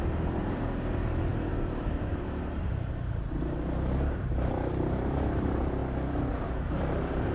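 Motorbike engine running while the bike rides along, the sound easing slightly and picking up again partway through.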